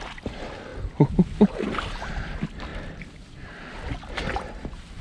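Scattered knocks and creaks from someone moving about on an unsteady footing, with a quick run of short knocks a little over a second in.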